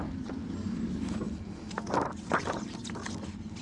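A steady low mechanical hum, with two short knocks a little after two seconds in.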